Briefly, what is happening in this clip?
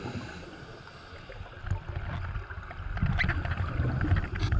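Scuba diver's regulator breathing heard underwater.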